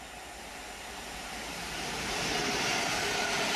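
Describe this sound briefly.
Diesel freight train: a Class 66 locomotive's engine grows steadily louder as it approaches.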